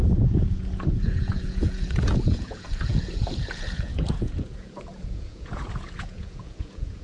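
Wind buffeting the microphone and water slapping against the hull of a small fishing boat, loudest at the start and dying down toward the end. The clicks and rattles of a spinning rod and reel being handled run through it, with a steady low hum that fades out about one and a half seconds in.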